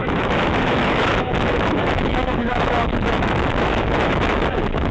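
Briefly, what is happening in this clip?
Loud, steady wind noise on the microphone, mixed with the rumble of a bicycle rolling over paving stones and cobbles.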